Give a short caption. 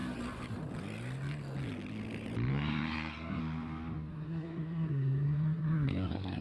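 Dirt bike engine revving up and down over and over, its pitch climbing with each burst of throttle and dropping back, working hard on a steep dirt hill climb.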